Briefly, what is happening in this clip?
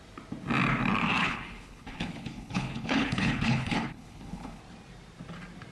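Plastic coil bobbin formers clattering and knocking as they are handled and slid onto the threaded shaft of a hand-crank coil winder, in several short bursts.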